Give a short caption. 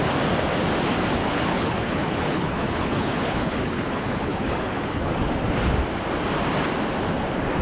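Whitewater of a big river rapid rushing and churning around a canoe, with wind buffeting the microphone; the rush eases gradually as the boat rides out into calmer tail waves. A few brief thumps break through the noise.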